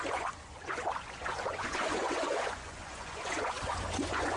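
Water splashing and gurgling in short, irregular bursts.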